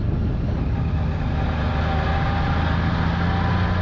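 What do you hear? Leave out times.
Honda Valkyrie Interstate's flat-six engine running steadily under way, its pitch drifting slightly up and down with the throttle, with wind and road noise.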